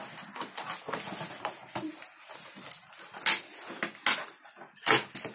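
Scissors cutting the toy's cardboard and plastic packaging: soft rustles and clicks, then three sharp snips about a second apart in the second half.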